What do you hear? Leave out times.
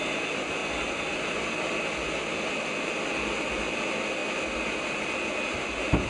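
Ninja countertop blender running steadily at full speed, blending frozen mango, frozen pineapple, banana and soaked almonds into a smoothie.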